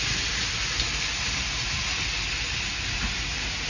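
Steady background hiss, with a faint tick about a second in and another near three seconds.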